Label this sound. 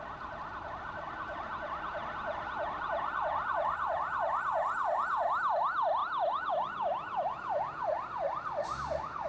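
siren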